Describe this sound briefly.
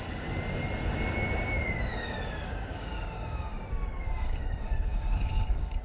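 Shipboard surface-to-air missile launches over a steady low rumble.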